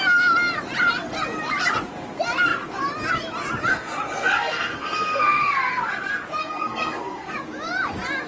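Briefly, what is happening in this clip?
A group of young children shouting, squealing and chattering in excited high-pitched voices while they play.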